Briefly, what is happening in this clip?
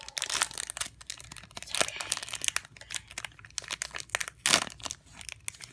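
Foil wrapper of a Panini Prizm basketball card pack being torn open and handled.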